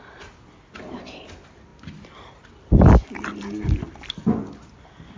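A horse snorts once, loudly, about two and a half seconds in, followed by a short low pitched vocal sound from the animal.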